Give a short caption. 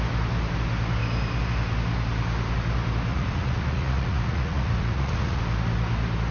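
Steady, loud mechanical hum with an even rushing noise over it, and a few faint clicks.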